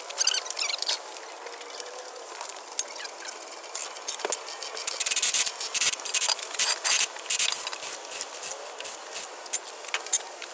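Floor jack being pumped with faint squeaks, then a run of sharp, irregular metallic clicks and clinks as the lug nuts come off the rear wheel, densest from about halfway.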